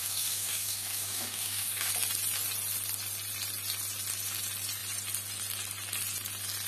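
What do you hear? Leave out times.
Breaded chicken strips sizzling as they shallow-fry in hot oil in a pan.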